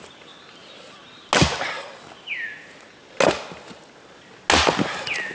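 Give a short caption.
Axe splitting firewood rounds.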